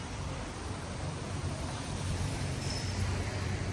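City road traffic on a wet street: a steady low engine drone that swells a little toward the end, over an even hiss of tyres and street noise.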